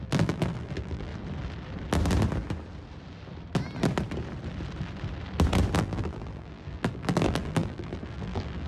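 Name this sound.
fireworks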